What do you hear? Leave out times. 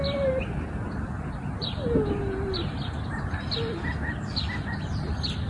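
Birds calling.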